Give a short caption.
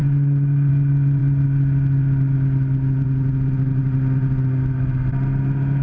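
Suzuki GSX-R600's inline-four engine running at steady cruising revs, one even drone that holds its pitch throughout, with wind rumble on the microphone underneath.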